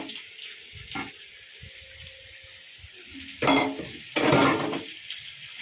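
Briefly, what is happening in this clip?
Dishes being washed under a running tap: a steady hiss of water with clinks and knocks of dishware.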